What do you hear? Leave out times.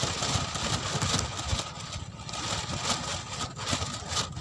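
Fishing reel clicking rapidly while a hooked fish is played on the rod.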